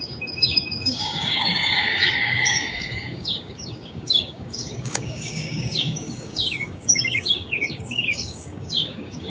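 Several birds chirping and calling, with many short high chirps and two stretches of steadier calling near the start and near the end. A brief faint click comes about four and a half seconds in.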